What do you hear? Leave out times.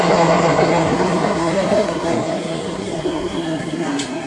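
MAN NL 313 low-floor city bus heard from inside while driving: engine and drivetrain running with a steady drone and a faint high whine that falls in pitch.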